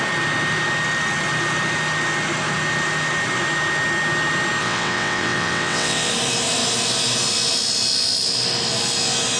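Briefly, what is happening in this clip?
Drill press boring into plywood with a Forstner bit, cutting steadily.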